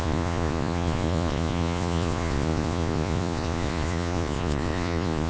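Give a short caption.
Estuary field-recording ambience: a steady low rumble with a faint hum, and a few faint, short bird calls over it.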